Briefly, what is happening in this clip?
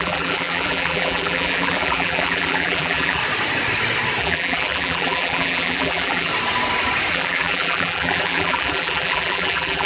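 Water-cooled diamond blade of a CNC bridge saw cutting through a stone block: a loud, steady grinding hiss with a faint whine from the blade.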